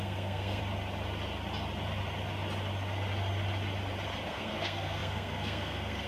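Steady low hum of running commercial kitchen equipment, with a few faint ticks.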